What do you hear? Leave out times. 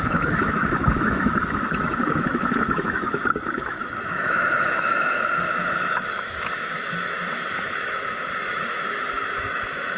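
Scuba diver breathing through a regulator underwater, heard through the camera housing.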